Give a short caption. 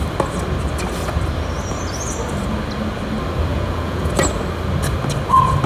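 Tennis balls struck by rackets and bouncing on a hard court: sharp pops at irregular intervals.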